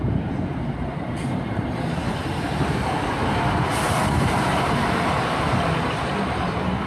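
Class 153 diesel railcar with a Cummins underfloor engine rolling slowly into the platform, its engine and wheel noise growing as the cab passes close by. About three and a half seconds in, a sudden hiss of air starts, typical of the air brakes as it slows to stop.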